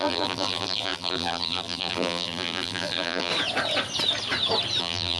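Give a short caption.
Ducklings peeping constantly, many short high calls overlapping, with chickens clucking now and then. The sound drops out for a moment a few times.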